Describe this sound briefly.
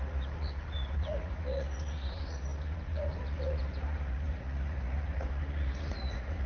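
Birds calling.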